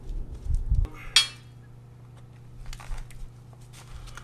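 Light metallic clinks and handling noise as a steel lowering spring is set over a shock absorber, with one brief, brighter ringing clink about one and a half seconds in and a few small clicks later.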